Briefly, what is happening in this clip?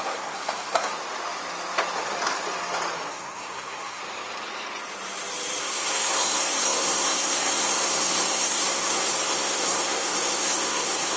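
38 m truck-mounted ladder lift running its lift machinery: a steady mechanical whir with a low hum.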